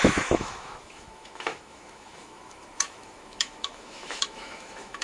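A short rustle with two or three dull thumps, then scattered sharp clicks about once a second over a faint steady tone.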